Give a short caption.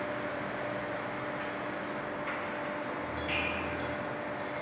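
Factory machinery noise from an induction heating line: a steady hum with two constant tones over a loud, even rush.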